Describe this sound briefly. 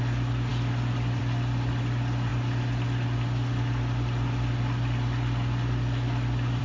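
Saltwater aquarium equipment running: a steady low hum, probably the tank's pump, over an even hiss of moving water.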